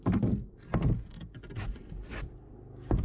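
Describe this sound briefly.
2x4 wooden studs being set down and dropped onto an OSB plywood deck: a series of irregular thunks and knocks.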